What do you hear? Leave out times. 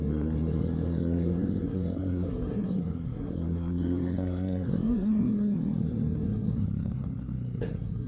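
Suzuki Shogun 125's single-cylinder four-stroke engine running under way in traffic.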